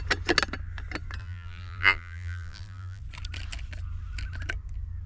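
Camping gear being handled: a run of light clicks and rattles with one sharper knock about two seconds in, over a steady low rumble.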